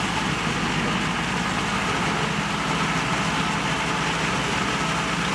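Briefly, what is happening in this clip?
Tractor engines running steadily under load while rear-mounted rotary tillers churn through flooded rice-paddy mud.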